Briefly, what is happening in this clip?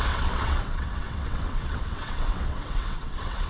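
Wind buffeting the microphone of a skier going fast downhill, a heavy rumble throughout.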